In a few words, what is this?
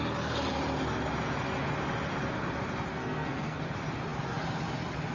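road traffic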